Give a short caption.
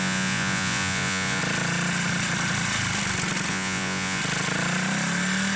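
Small single-cylinder motorcycle engine running steadily at a raised fast idle, set to roughly 3000–4000 RPM for carburetor tuning.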